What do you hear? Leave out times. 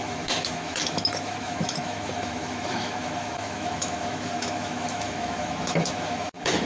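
Hand hammer striking red-hot steel on an anvil, forging an axe head out of an old claw hammer.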